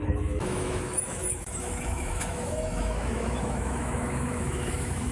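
Road traffic in floodwater: vehicle engines running with a low rumble. About half a second in, a steady hiss of moving water joins.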